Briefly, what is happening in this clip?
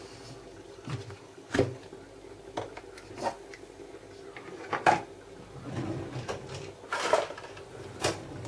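Bosch kitchen machine's blender blending orange pieces and water.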